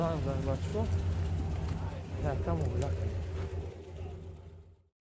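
A car engine idling steadily, with people talking over it twice. The sound fades out to silence shortly before the end.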